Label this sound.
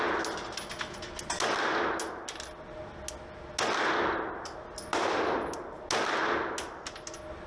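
pistol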